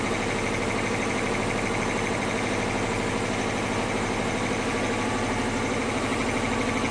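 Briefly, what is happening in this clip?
Large reciprocating piston air compressor running under load, a steady rapid mechanical clatter with a hum underneath.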